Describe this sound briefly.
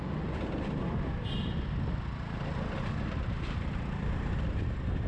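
City traffic on the move: a steady engine and road rumble.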